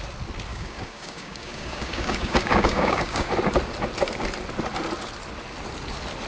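Mountain bike ridden along a dirt trail: wind buffeting the microphone over the rumble of the tyres, with scattered rattles and knocks from the bike, loudest about two and a half seconds in.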